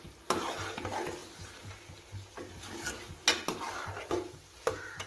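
Metal spoon scraping and knocking against a steel pot while stirring potato cubes sautéing in spiced tomato masala, with a few sharp clacks. The oil sizzles underneath.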